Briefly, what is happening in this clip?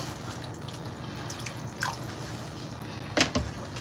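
Wooden spoon stirring ground beef in watery gravy in a cast-iron skillet, with soft wet squishing and a few short scrapes and knocks against the pan bottom as it scrapes up the browned bits.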